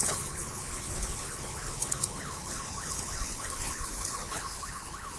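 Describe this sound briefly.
A few sharp metallic clicks of long tongs against a charcoal grill's grate as roasting chestnuts are turned.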